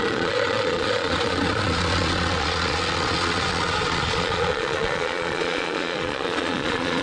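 Power cutting tool running steadily, used to cut through metal parts of the car.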